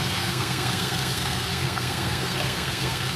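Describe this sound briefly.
Fish cooking in a pan of hot oil and water, bubbling and sizzling steadily, over a steady low hum.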